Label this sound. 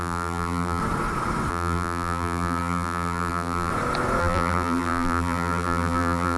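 car engine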